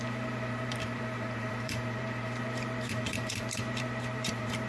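Small clicks of a precision Phillips screwdriver working tiny screws out of a circuit board: a single click about two seconds in, a quick cluster of clicks a second later, and another near the end. A steady hum runs underneath.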